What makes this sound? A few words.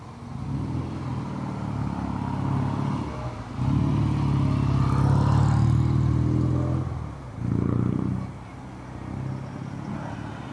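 traffic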